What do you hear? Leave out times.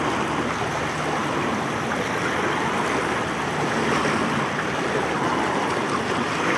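Wind and choppy water lapping and splashing, with wind rumbling on the microphone.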